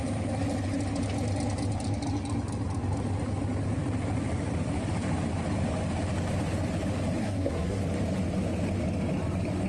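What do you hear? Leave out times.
Classic cars' engines idling and rolling slowly past close by. The running is loud and steady, with a deep low tone.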